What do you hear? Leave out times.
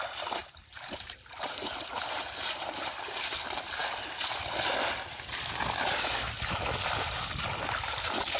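Shallow water splashing and sloshing as hands grope for fish among water hyacinth and legs wade through it.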